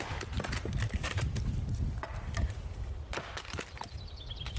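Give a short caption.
Split firewood and logs knocking and clattering together as they are handled at a woodpile.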